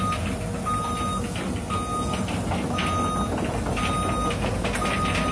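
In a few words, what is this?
excavator alarm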